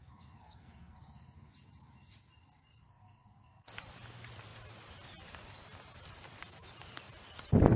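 Birds chirping in short falling and arching calls, with a steady high-pitched insect drone joining about three and a half seconds in. Near the end, wind rumbles loudly on the microphone.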